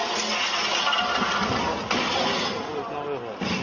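A small white refrigerator crashing down concrete steps, with one loud bang about two seconds in and the clink of its spilled contents breaking, over people's shouting voices.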